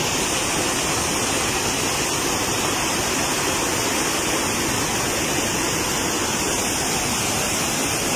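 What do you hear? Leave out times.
Steady rushing roar of a waterfall carrying muddy floodwater.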